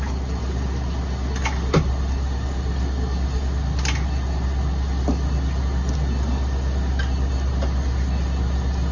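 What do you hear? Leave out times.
Steady low hum of running equipment, like a fan or motor, with a few short clicks and knocks.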